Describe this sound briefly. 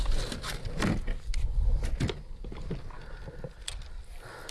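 Fishing gear knocking and rattling against a plastic kayak as a rubber-mesh landing net and a rod are handled: a string of sharp knocks and clicks over a low rumble.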